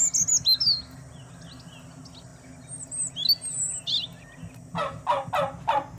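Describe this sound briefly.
Birds call and chirp repeatedly.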